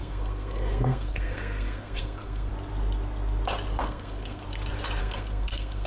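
Hard plastic parts of a Figure-rise Standard Amplified Omegamon X-Antibody model kit clicking and clacking as its joints are moved and parts handled, with a few sharper clicks about three and a half seconds in, over a steady low hum.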